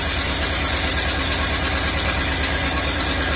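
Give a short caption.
1974 Condor II motorhome's carbureted gasoline engine idling steadily, heard close up at the open engine compartment. It has just been started and is running pretty good.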